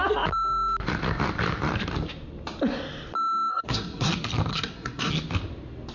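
Two short beeps edited into the track, one steady tone each time and each about half a second long, the first about half a second in and the second near three and a half seconds in. Between and around them come rubbing and knocking as a silicone tube garlic peeler with a garlic clove inside is rolled under the hand on a countertop.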